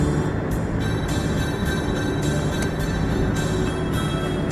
On the road with Gyuri, a Hungarian migrant worker on his way from Linz to Szederkény, accompanied by a homey version of Abba's 'I have a dream' sounding from his car stereo - four minutes of illusions about Central Europe.
Schwechat, Austria, 28 May, ~14:00